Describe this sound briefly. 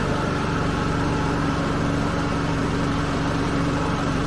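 Yamaha EF2800iSE inverter generator engine running.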